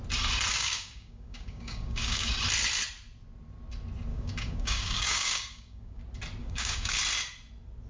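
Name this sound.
impact driver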